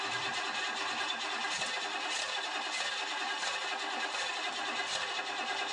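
Cadillac 4.9 L V8 being cranked over by its starter, a steady even churning without the engine catching. The owner suspects a failed fuel pump.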